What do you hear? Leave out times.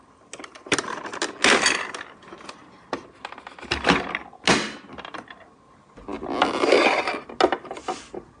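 Small plastic toy pieces being handled and set down, giving irregular clicks and clacks with stretches of light rustling.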